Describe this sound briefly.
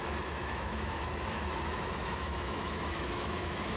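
Freight train cars rolling past, a steady rattle and clatter of steel wheels on rail.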